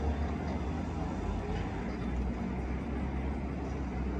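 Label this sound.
skid-steer loader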